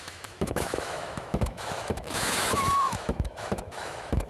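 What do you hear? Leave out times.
Aerial fireworks going off: a rapid run of sharp bangs from bursting shells.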